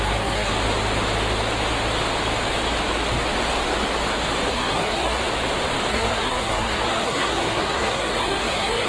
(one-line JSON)
{"title": "金崙溫泉區, Taitung County - On the bridge", "date": "2018-04-01 16:54:00", "description": "Stream sound, On the bridge, Bird cry", "latitude": "22.53", "longitude": "120.94", "altitude": "54", "timezone": "Asia/Taipei"}